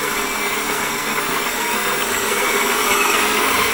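PM-728VT milling machine spindle running and speeding up from about 2300 RPM as the speed-control voltage is raised, a steady hum of several tones that gets slightly louder.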